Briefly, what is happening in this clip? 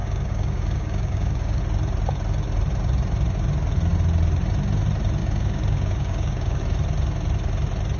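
Diesel dump truck engines idling with a steady low running sound.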